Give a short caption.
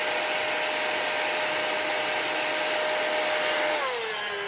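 Benchtop thickness planer running and planing a square timber post: a steady high motor whine over the noise of the cutterhead.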